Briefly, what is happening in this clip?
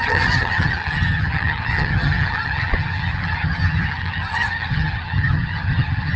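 A huge flock of snow geese calling overhead.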